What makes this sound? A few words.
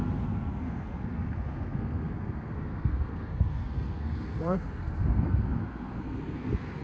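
road traffic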